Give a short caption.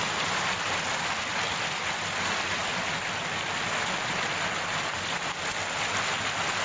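Small waterfall pouring down and splashing into the pool right at the microphone: a steady, loud rush of falling water.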